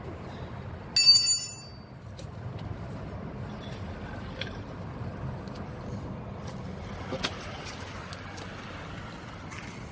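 Steady low rumble of a vehicle engine running in the background, with a short, loud, high-pitched squeal about a second in.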